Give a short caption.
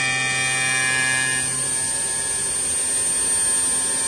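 CNC glass milling machine's spindle running while its tool grinds along the edge of an oval cutout in a glass sheet under coolant spray: a steady, many-toned electric hum and whine.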